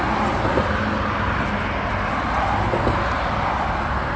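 Steady rumble and hiss of road traffic.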